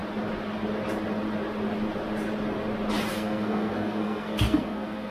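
A mop working a wet tiled floor over a steady room hum: a brief swish about three seconds in, then a short knock near the end, the loudest sound.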